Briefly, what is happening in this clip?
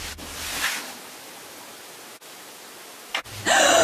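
A sudden heavy bang, the loudest sound here.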